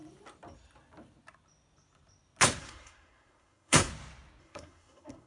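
Pneumatic framing nail gun firing twice, about a second and a half apart, each shot a sharp crack driving a nail into a wooden roof rafter.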